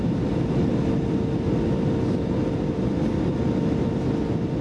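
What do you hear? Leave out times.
Airbus A320-200 cabin noise in flight: a loud, steady roar of engines and airflow.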